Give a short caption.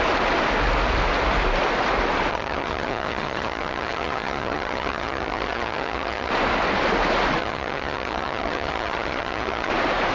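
Steady rushing water, an even, unbroken hiss with no distinct drops, splashes or pauses.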